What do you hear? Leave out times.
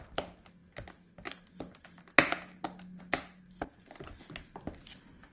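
Silicone spatula folding thick tofu-and-coconut cream in a glass bowl: irregular scrapes and taps against the glass with soft squelches of the cream.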